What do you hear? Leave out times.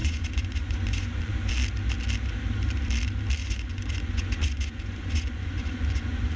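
Fire engine's diesel engine and tyre noise, a steady low rumble while cruising at freeway speed.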